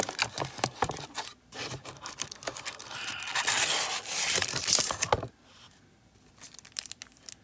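Hands scraping and rustling stiff cardstock sheets against the inside of a cardboard box while lifting them out, with many small clicks and knocks; the handling stops about five and a half seconds in, leaving only a few faint ticks.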